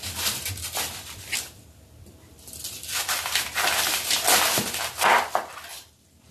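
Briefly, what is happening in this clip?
Napa cabbage being cut at the base with a kitchen knife and split apart by hand.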